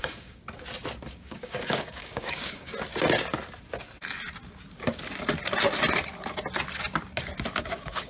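Cardboard accessory box and the clear plastic bags of doll accessories being handled and unpacked: irregular rustling and crinkling of plastic and cardboard, with a sharper snap about three seconds in.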